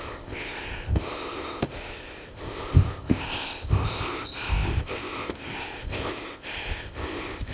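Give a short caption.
A hiker breathing hard, close to the microphone, over a steady run of footsteps.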